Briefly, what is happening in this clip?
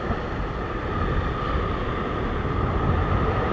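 Steady wash of surf breaking over a rock ledge, mixed with wind rumble on the microphone, with a faint steady high tone running underneath.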